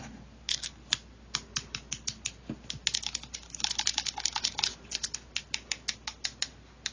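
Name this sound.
plastic pen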